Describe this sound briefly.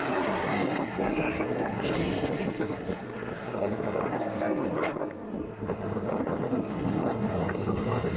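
Expedition Everest roller coaster train running along its steel track: a continuous rumble and clatter of the wheels, with high squeals of wheels against the rails.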